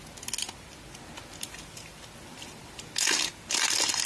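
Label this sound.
shrink-wrap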